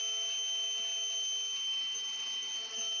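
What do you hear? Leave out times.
Bee vacuum running steadily with a high motor whine and rushing air while its hose is held to the comb, sucking bees off the hive.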